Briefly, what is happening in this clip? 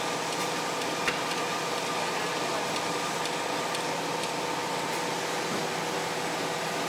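Carton folder-gluer machine running steadily, a loud continuous machine noise from its belts and rollers feeding carton blanks through.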